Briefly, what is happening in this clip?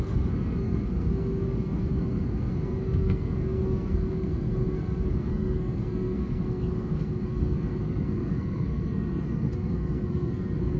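Steady cabin roar of an Airbus A321-231's IAE V2500 turbofan engines and airflow, heard inside the passenger cabin in flight, with a steady hum that drifts slightly lower.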